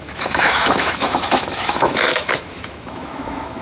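Page of a hardcover picture book being turned: a faint papery rustle with a few small clicks, lasting about two seconds.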